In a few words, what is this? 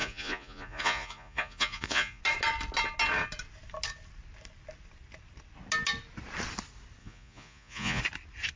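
tongs and pot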